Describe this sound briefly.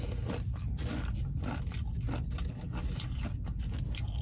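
Eating sounds inside a parked car: chewing and bites, with scattered clicks and crinkles as food and containers are handled, over a steady low hum.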